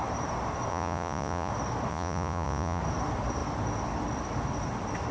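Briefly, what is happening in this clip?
A steady, unbroken high-pitched insect trill over constant low background noise.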